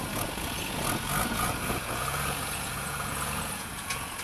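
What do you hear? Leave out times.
JCB 3DX backhoe loader's diesel engine running under load as the machine pushes soil with its front bucket. The engine note shifts up and down a few times as it works.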